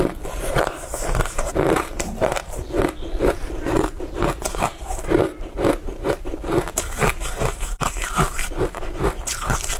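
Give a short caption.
Biting and chewing chunks of blue frozen ice: a dense, continuous run of crisp crunches and crackles.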